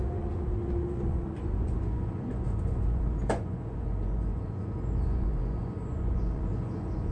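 Excursion boat's engine running steadily at cruising speed, a low, even drone, with one sharp click about three seconds in.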